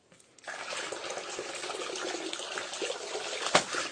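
Water poured from a plastic bucket into a plastic basin, starting just under a second in and running steadily, with one sharp knock near the end.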